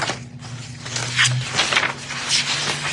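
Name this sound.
paper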